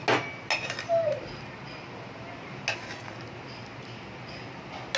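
Metal ladle clinking against the metal pressure cooker pot while stirring boiled chickpeas: two sharp clinks near the start, one about three seconds in, and two in quick succession near the end.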